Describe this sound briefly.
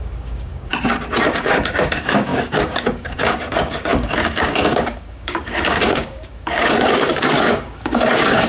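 Rough scraping and rubbing against a wooden door jamb.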